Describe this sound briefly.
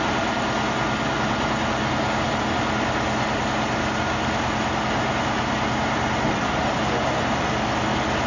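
Heavy-duty wrecker tow truck's diesel engine idling steadily.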